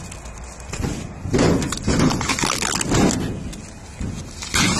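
Black plastic sheeting being ripped and pulled off a sign by hand, crinkling and tearing in irregular bursts, loudest about halfway through and again near the end.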